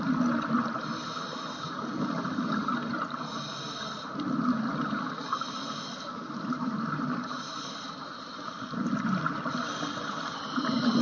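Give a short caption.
Scuba regulator breathing heard through an underwater camera housing.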